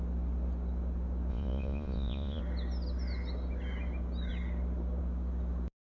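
A steady low hum with background hiss; small birds chirp faintly several times between about one and a half and four and a half seconds in. The sound cuts out to silence just before the end.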